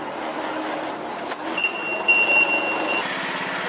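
Forklift warning beeper giving a steady high beep for about a second and a half, with a brief break partway through, over a steady hum of the running forklift and the warehouse.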